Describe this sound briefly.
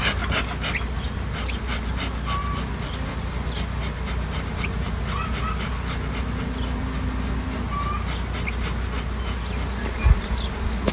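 Honeybees buzzing steadily around the hive.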